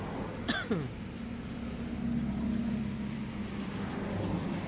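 Motor vehicle engine running in passing road traffic, swelling louder for a second or so in the middle, with a short falling vocal sound about a second in.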